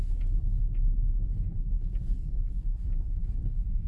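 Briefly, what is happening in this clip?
A car driving slowly along a rough dirt road: a steady low engine and road rumble, with scattered small knocks and clicks from the uneven surface.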